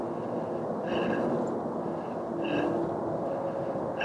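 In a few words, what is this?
breathing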